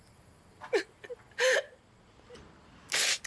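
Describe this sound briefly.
A young man crying.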